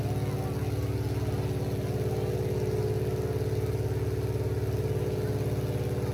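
Demolition derby truck engines idling in a steady, loud drone.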